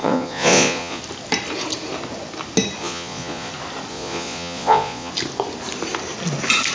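Spoons and forks clinking against plates now and then, with quiet chewing and a couple of brief low murmurs.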